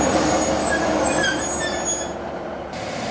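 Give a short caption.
London Midland Class 153 diesel railcar running into the station, wheels clicking and brakes squealing high as it slows.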